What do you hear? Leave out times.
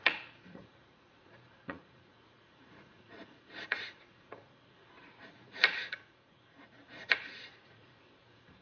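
A kitchen knife shaving the thick skin off pieces of bottle gourd on a wooden cutting board.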